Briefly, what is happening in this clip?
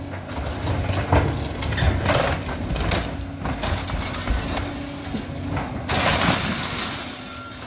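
Volvo hydraulic excavator's diesel engine running steadily while its grapple tears into a house. Repeated cracks of splintering wood and breaking glass.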